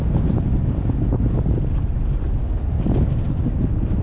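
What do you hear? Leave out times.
Heavy wind rumbling over the microphone of a camera mounted outside a vehicle driving along a dirt track, a steady low roar with a few faint knocks.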